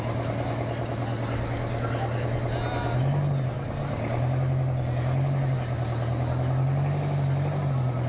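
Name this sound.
truck engine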